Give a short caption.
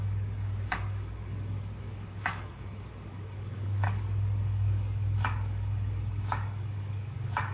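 Chef's knife slicing through zucchini and striking a wooden cutting board.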